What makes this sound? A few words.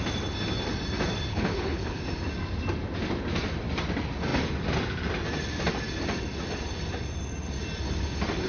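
freight train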